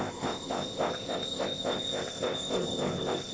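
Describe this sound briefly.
Narrow-gauge steam locomotive hauling goods wagons past, with hissing steam and a rapid, even beat of chuffing and wheels clicking over the rails.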